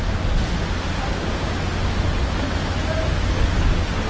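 Strong wind buffeting the microphone: a steady, gusting low rumble with a hiss above it.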